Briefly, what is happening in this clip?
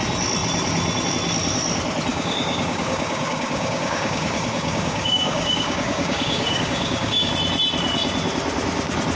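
Belt-driven double-piston air compressor with a 1 hp single-phase motor running.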